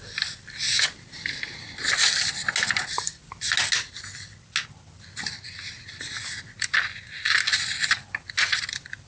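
Glossy catalog pages turned and handled by fingers: faint papery swishes and rustles about once a second, with a few small crisp ticks as the pages flip.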